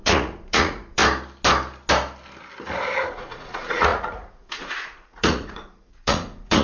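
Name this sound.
hammer and chisel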